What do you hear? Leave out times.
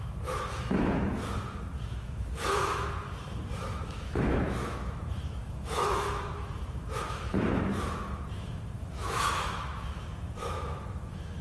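Heavy, rhythmic breathing of a man lifting a 24 kg kettlebell overhead in repeated jerks: quick forceful breaths between reps.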